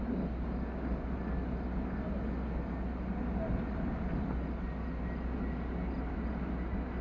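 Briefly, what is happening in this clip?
Airbus A319 jet engines heard across the airfield as it descends and touches down.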